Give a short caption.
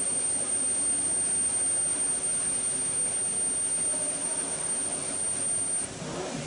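CNC induction quenching machine running: a steady hiss of water quench spray over the heated shafts, with a thin, steady high-pitched whine from the induction heater.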